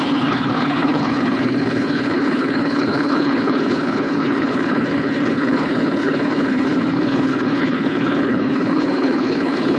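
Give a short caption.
Remote-control model Leopard 2 tank's sound unit playing a simulated tank engine running, a steady drone whose pitch shifts a few times as the tank drives.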